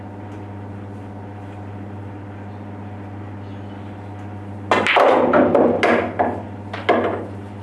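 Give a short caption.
Pool balls clacking on a pool table.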